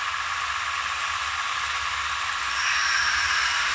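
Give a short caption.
Märklin H0 model trains running on metal track.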